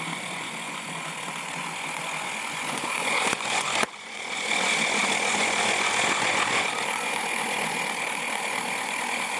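Light-up toy spinning top whirring steadily on a hard floor, with a steady high whine. A sharp click about three and a half seconds in, after which the sound briefly drops and then builds back up.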